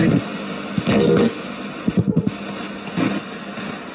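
Ghost box: a radio sweeping rapidly through stations, giving short clipped fragments of broadcast voice about once a second between stretches of static hiss.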